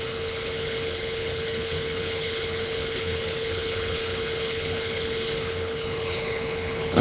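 Hot air rework station blowing steadily while desoldering a small chip: a soft, even hiss of air with a steady whine under it.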